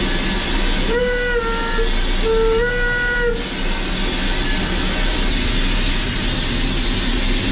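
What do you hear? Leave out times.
Oil-fired steam locomotive working, heard from beneath its boiler beside the oil burner as a loud, steady rushing noise.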